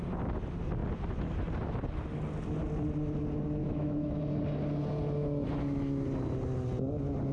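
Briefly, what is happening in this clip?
Motorcycle engine running on the move.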